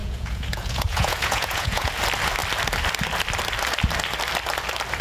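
An audience in a large hall applauding, a steady patter of many hands clapping that builds about a second in and keeps going.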